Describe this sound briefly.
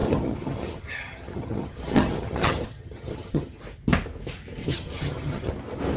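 A replacement seat cover being pulled and stretched down over a truck seat back's foam: rustling and scuffing of the cover material.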